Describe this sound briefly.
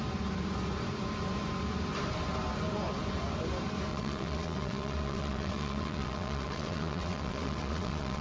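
Gas-fired rotating bread oven running: a steady burner rumble and motor hum, with a few sharp clicks.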